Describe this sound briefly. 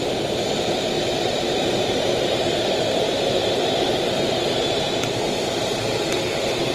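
F/A-18 jet engine noise heard from inside the cockpit in flight, running steadily without change.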